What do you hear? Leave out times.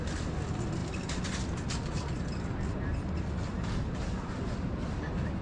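A heavy vehicle rumbling past on a city street.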